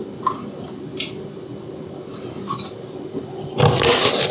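A few faint clicks, then a quick run of sharp knocks and clatter near the end.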